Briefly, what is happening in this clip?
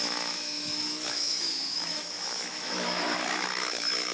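Radio-controlled model helicopter in flight: a steady high whine from its drive over a rotor sound whose pitch keeps rising and falling as it manoeuvres. One sharp knock comes late on.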